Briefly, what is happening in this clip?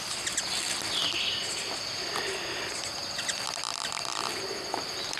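Steady high-pitched drone of insects.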